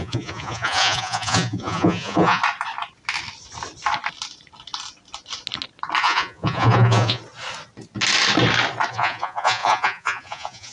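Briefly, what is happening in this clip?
Skateboard mounting bolts being pushed by hand through holes in a deck's grip tape: irregular scratchy rasps of fingers and bolt heads on the gritty tape, with light knocks of metal on the wooden deck.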